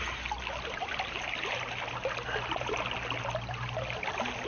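Swift river current flowing and rippling close by: a steady rush of water with many small trickling splashes.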